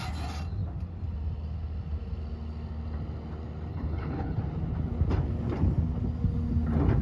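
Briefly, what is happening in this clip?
XCMG XE265CT crawler excavator's diesel engine running steadily.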